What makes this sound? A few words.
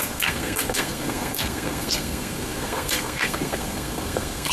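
eating noodles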